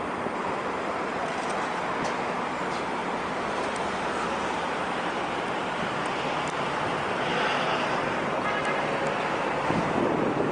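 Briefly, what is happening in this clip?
Steady city street traffic noise: a continuous wash of passing cars that swells a little now and then.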